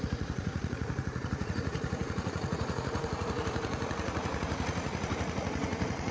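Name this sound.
engine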